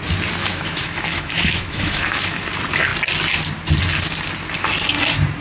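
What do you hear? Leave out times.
Gloved hands mixing a loose, sticky bread dough with chopped olives, jalapeños, cheese and egg in a stainless-steel bowl, with irregular light clicks and knocks of hand and dough against the bowl.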